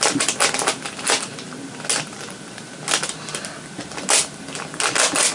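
LanLan 4x4 speed cube being turned by hand during the last layer of a solve: quick plastic clicks of layer turns in irregular bursts. A short lull in the middle, then one louder snap and a fresh run of turns near the end.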